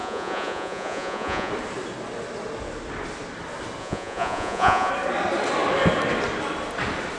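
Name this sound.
crowd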